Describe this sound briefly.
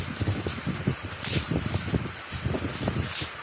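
Bubble wrap crinkling and rustling as it is pulled off a plastic tub.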